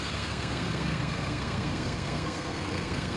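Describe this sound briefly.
Two-wheeler engine running steadily while riding along a road, under a steady rush of wind and road noise.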